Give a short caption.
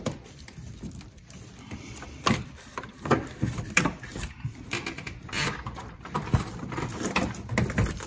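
Irregular clicks, knocks and rattles of hand tools and plastic and metal engine parts being handled while the intake manifold of a 5.3 V8 is being taken off.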